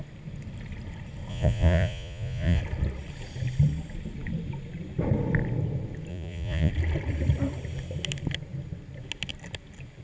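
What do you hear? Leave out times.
Underwater sound through a camera housing.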